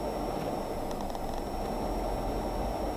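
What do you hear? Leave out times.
Car driving slowly.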